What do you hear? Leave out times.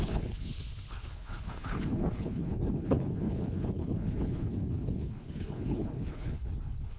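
A bird dog giving short high-pitched cries over heavy wind noise on the microphone and brush rustling.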